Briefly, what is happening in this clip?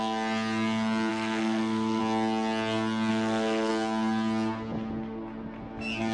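Ship's horn sounding a long, deep, steady tone.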